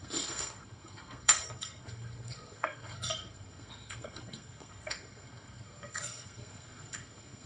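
Metal spoons clicking and scraping against ceramic bowls, with soft chewing between the clicks. The sharpest click comes a little under one and a half seconds in.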